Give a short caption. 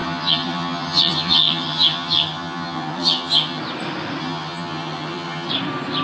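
Small birds chirping, short high chirps coming in quick runs again and again.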